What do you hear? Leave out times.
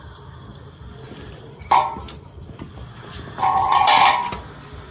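Steel electrical box clanking as a robot gripper sets it down on a hard floor.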